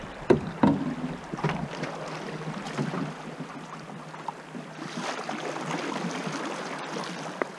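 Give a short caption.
Canoe being paddled through shallow water.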